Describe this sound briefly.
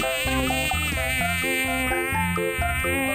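Mosquito's high-pitched whining buzz, continuous and wavering slightly in pitch.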